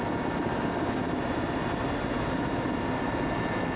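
Mi-17 helicopter heard from inside the cockpit, its twin Klimov TV3-117 turboshaft engines and main rotor running steadily on the ground: a dense, fast low flutter under a steady high turbine whine.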